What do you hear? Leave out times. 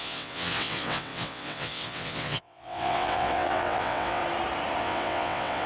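Fully automatic KF94 fish-shaped mask-making machine running in production, its servo-driven mechanisms clicking and clattering in a fast, even rhythm. A steady hum runs under it for part of the time.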